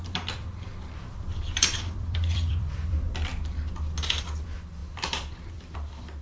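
Plastic Lego pieces clicking and clattering as they are handled and pressed into a row of Lego plates, in irregular sharp clicks about a second apart.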